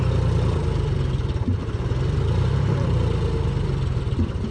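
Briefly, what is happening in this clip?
John Deere tractor's diesel engine running steadily.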